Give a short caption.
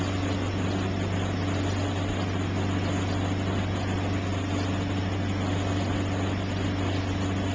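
Motorboat engine running steadily at towing speed, a constant low drone, under an even rush of water and wind.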